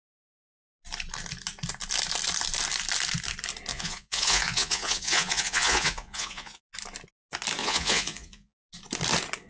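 Crinkling and tearing of a foil trading-card pack wrapper being opened by hand. It starts about half a second in and comes in several bursts with short breaks.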